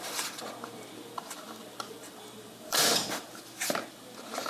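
Plastic lid of a Play-Doh tub pried off with a single sharp pop about three seconds in, amid faint handling of the plastic; a softer knock follows a moment later.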